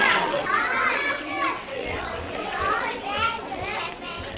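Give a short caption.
A crowd of young children's voices chattering and calling out over one another, a continuous overlapping babble.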